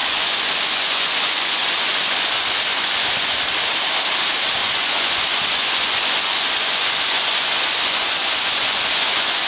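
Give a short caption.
Waterfall cascading down a stepped rock face in full monsoon flow: a steady, loud rush of falling water.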